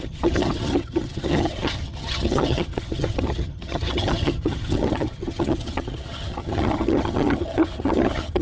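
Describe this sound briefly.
Plastic toy sand roller scraping and crunching over damp sand, crushing moulded sand shapes: a loud, irregular gritty rattle.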